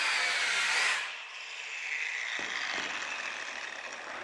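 Angle grinder with a cutoff wheel cutting through a steel fuselage longeron tube. About a second in the cut ends and the freed grinder winds down with a slowly falling whine that fades near the end.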